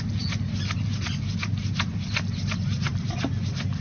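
Curved knife blade cutting and scraping the fibrous husk off a palmyra palm fruit in quick, irregular strokes, about three a second. A steady low hum sits underneath.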